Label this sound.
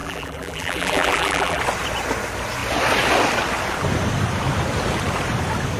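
waves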